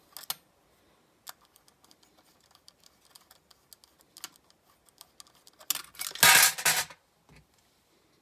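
Light clicks and taps of small metal parts and hand tools as a screw is fitted back into a Quadrajet carburetor's choke assembly, with a louder scraping rattle lasting about a second near the end.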